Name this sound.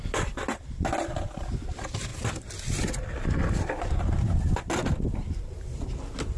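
skateboard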